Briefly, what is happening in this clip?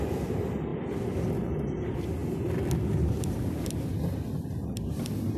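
Steady low road and tyre rumble inside the cabin of a Tesla electric car driving along, with no engine note, and a few faint, irregularly spaced sharp clicks.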